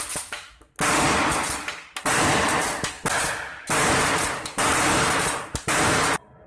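Pump-action shotgun fired in a rapid string, about six loud shots roughly a second apart, each followed by a long echoing tail.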